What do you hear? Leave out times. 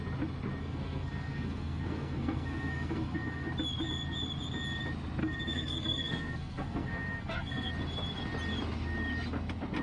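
Komatsu PC400LC-8 hydraulic excavator's diesel engine running under load as the machine travels on its tracks.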